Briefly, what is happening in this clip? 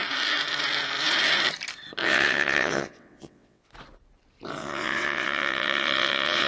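American badger growling.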